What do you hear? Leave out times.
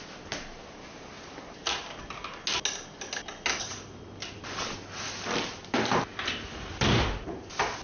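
Clothes being hung in a built-in wardrobe: irregular clicks and knocks of clothes hangers on the rail and the wardrobe door.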